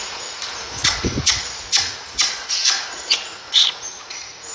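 Baby macaque sucking milk from a feeding bottle: a regular run of sharp wet clicks, about two a second, seven or so in a row, starting about a second in.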